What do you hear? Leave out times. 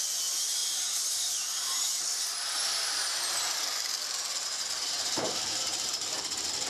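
Handheld angle grinder grinding a piece of steel clamped in a vise, a steady high rasping whine.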